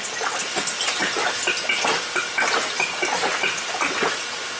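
Diesel fuel poured from a plastic jug into the dry fuel filter housing of a DD15 truck engine, filling it before priming: faint dripping and trickling with many small plops.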